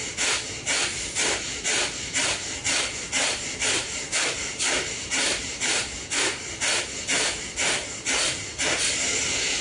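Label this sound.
breathing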